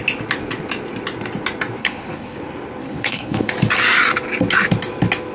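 Homemade glow-in-the-dark slime being squeezed and worked by hand, making a run of small sticky clicks and pops several times a second. About three and a half seconds in there is a brief, louder hiss-like squish.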